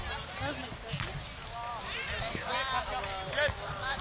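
A soccer ball kicked hard about a second in, a single sharp thud that is the loudest sound, with a lighter kick near the end. Players' voices call out across the field throughout.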